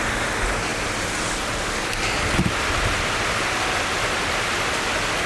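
Heavy storm rain falling steadily, loud and unbroken.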